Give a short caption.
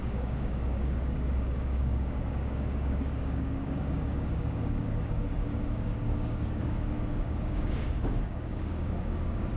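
Steady rumble of a moving city bus heard from inside the passenger cabin: engine, drivetrain and road noise, with faint tones drifting up and down in pitch.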